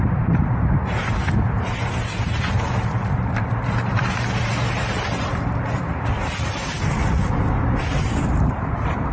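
Wind rumbling on a phone microphone, an uneven low rumble that rises and falls.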